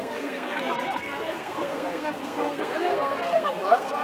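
Indistinct chatter of several people talking at once, their voices overlapping.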